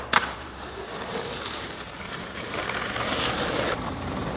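Skateboard clacking against a concrete curb twice at the start, then its wheels rolling over brick paving with a steady hiss, and a sharp clack near the end.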